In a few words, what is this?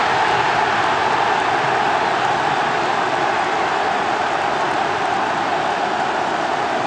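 crowd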